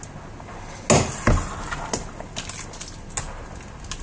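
A serving spoon scooping thick porridge from a stainless steel pot into a food flask: one sharp knock about a second in, a softer knock just after, then a few faint clicks.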